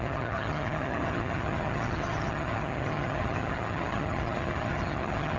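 Steady low rumble of a patrol boat running under power, its engines mixed with the wash of its bow wave and wake.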